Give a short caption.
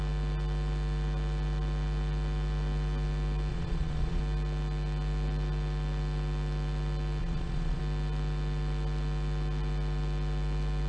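Steady electrical mains hum with a stack of buzzing overtones, unchanging throughout. It is interference in the broadcast audio, with no track or engine sound heard.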